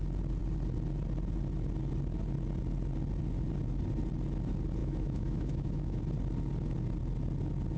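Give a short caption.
Light aircraft's engine drone heard inside the cabin in flight, loud, low and steady without change.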